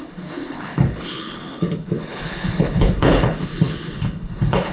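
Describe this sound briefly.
Hand screwdriver driving screws through a plastic thermostat wall plate into plastic wall anchors.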